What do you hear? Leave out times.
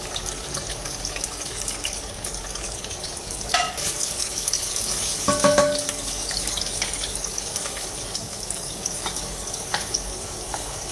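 Sliced onions and green chillies sizzling as they fry in hot oil in a pressure cooker.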